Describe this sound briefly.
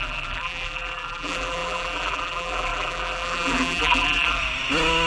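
Dirt bike engine riding at speed, revving up and easing off again and again as the throttle is worked, its pitch climbing and falling in repeated sweeps.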